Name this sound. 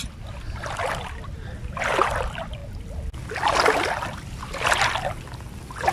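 wading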